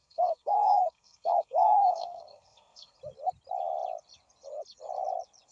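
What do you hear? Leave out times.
Spotted doves cooing: runs of short, evenly spaced coos, broken by brief pauses, with faint high chirping of small birds behind.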